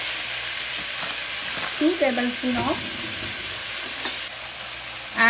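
Mixed vegetables sizzling steadily in hot oil in a wok, with a metal spatula scraping and tapping the pan a few times.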